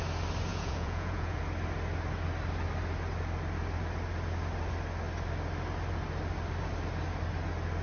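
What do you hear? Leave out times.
Steady outdoor background noise.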